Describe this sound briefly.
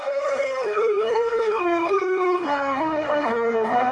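Miniature 3D-printed Thunderbolt 1003 civil-defense siren sounding two full wail cycles.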